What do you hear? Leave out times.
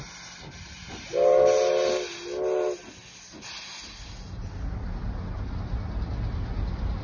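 Steam locomotive hissing as steam vents from its cylinder cocks.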